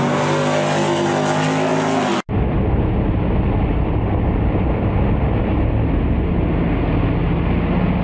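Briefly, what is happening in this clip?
Drag race car engines at full throttle, in clips cut together.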